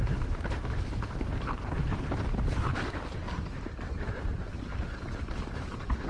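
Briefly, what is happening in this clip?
Mountain bike riding over a wet, snowy, rocky trail: tyres rumbling and the bike rattling and knocking over the rough ground, with wind buffeting the microphone. A couple of sharper knocks stand out.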